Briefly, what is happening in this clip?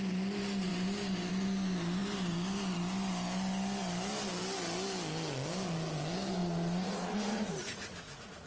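Turbocharged diesel pickup at full throttle on a sled pull.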